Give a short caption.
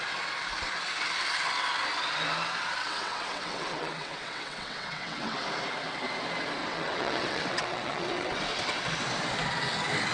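Model trains running round the layout: a steady running noise of small locomotive motors and wheels on the rails, swelling and easing as the trains pass.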